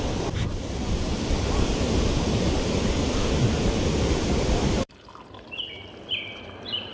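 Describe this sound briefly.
Steady rushing noise with wind buffeting the microphone.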